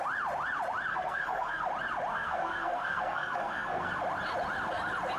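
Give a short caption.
Ambulance siren sounding a slow rising and falling wail.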